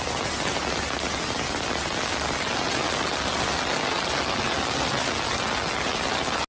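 Heavy rain pouring onto a flooded street, a dense steady hiss of drops striking the standing water; it cuts off suddenly near the end.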